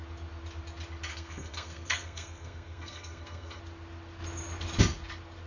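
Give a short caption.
A cat scrambling on a small wooden folding drying rack while spinning after its tail: a few scattered clicks and taps of paws and claws on the wood.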